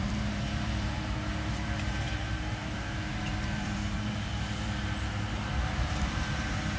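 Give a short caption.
Steady low outdoor rumble with a constant hum.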